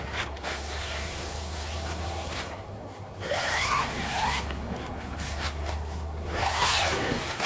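Tent door zipper being pulled in several long strokes, each a rasp that rises and falls in pitch, with a sharp rustle of tent fabric at the end, over a low steady hum.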